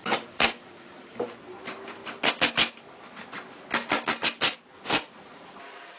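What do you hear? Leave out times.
Makita cordless impact driver driving screws into pine boards in repeated short bursts, each a cluster of sharp, rapid impact clicks.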